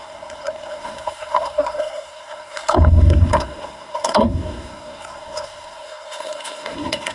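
Clicking and light knocking of hands and tools handled among copper refrigerant lines, with two heavier bumps, one about two and a half seconds in and another a second and a half later.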